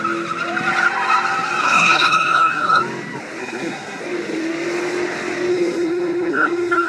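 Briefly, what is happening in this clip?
Ford XA Falcon coupe doing a burnout: the engine is held at high revs with the rear tyres spinning and squealing, and the revs dip briefly and climb back several times.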